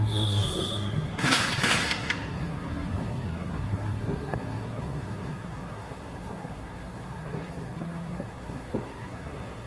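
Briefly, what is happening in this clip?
Distant fireworks popping now and then.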